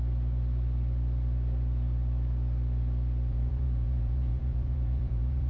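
Room tone of an empty interrogation room: a steady low electrical hum with a faint hiss, and a brief thump near the end.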